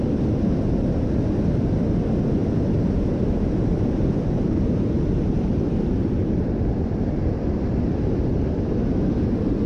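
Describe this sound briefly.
Water pouring over a low river dam and churning through the white-water rapids below it: a loud, steady rushing sound, heaviest in the low range, that does not change.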